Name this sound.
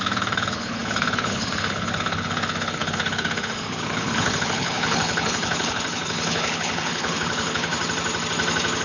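engine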